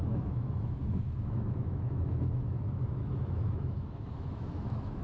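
Steady low road rumble heard inside a moving car's cabin: tyres on a wet highway with engine hum, dipping slightly about four seconds in.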